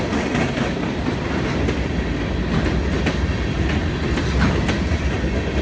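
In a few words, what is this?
freight train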